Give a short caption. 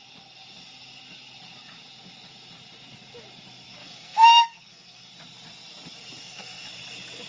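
Steady hiss of steam from a 7¼-inch gauge 0-4-2 side tank steam locomotive, growing louder as it approaches.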